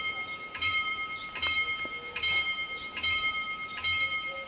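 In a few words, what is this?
crossing bell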